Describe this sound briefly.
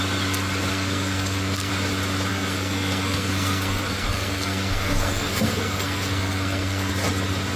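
Built-in blower fans of Christmas yard inflatables running with a steady electric hum as an inflatable fills with air.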